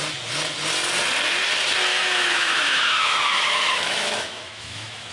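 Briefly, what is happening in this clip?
Drag race cars on the strip.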